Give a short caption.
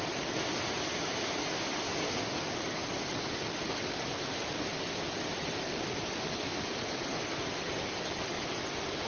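Waterfall and rocky stream rushing: a steady, even roar of falling and running water with no change in level.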